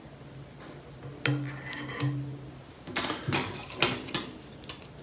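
Light metal clicks of a wire whip-finish tool as thread is wrapped and tied off at a jig head held in a vise. A few soft clicks come about one and a half seconds in, then a quick run of sharper clicks a second or so later, with the loudest near the end of that run.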